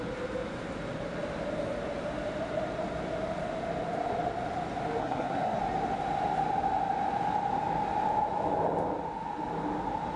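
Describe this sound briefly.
MTR C-Train electric multiple unit pulling away from a station and accelerating.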